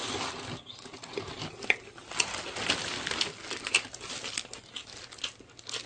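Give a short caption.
Close-up eating sounds: crunchy tortilla chips being bitten and chewed, with paper wrapper crinkling as it is handled. The crunching comes in irregular spells with short quieter gaps between them.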